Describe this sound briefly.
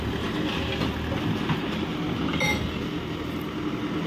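Steady low mechanical rumble.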